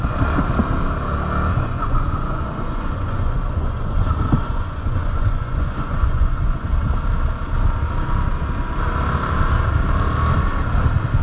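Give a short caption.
Yamaha R15 V4's 155 cc single-cylinder engine running steadily at low road speed, with wind rush on the bike-mounted camera.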